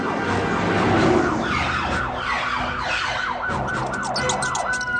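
Police siren: a rapid falling yelp repeating about four times a second, which changes near the end into one long tone that slowly falls in pitch.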